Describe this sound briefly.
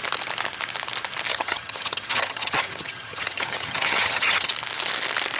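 Packaging crinkling and rustling in irregular crackles as a bag of cosmetic samples is opened and handled.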